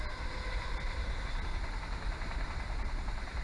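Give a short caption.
Steady rumble of a diesel passenger train running along the track, as heard from inside the carriage, with faint whining tones above it.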